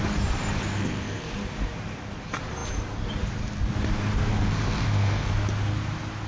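Steady low hum of an idling vehicle engine, with uneven low rumbling on the microphone and a few faint clicks.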